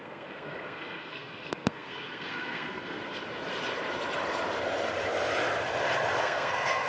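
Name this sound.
jet airliner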